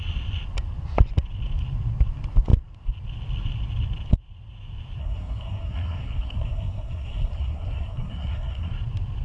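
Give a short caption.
Wind rushing over the microphone of a camera held out from a flying tandem paraglider: a steady, rough buffeting with a fainter hiss above it, dropping away briefly a couple of times, with a few small knocks.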